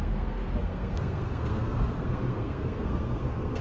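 Street ambience: a steady low rumble of traffic, with brief sharp clicks about a second in and near the end.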